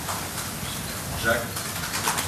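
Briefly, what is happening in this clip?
Room noise of a press room with faint, distant voices off-microphone, a few brief murmured fragments.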